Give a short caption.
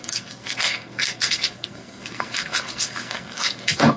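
Scissors snipping paper in short cuts, with paper rustling as it is handled and smoothed.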